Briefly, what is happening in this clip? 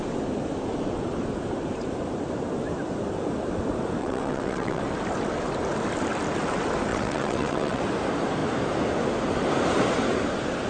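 Sea waves washing and splashing, with wind rumbling on the microphone.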